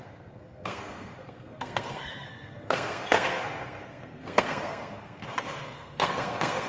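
Badminton rackets striking a shuttlecock in a doubles rally: a series of sharp hits roughly a second apart, echoing in a large sports hall.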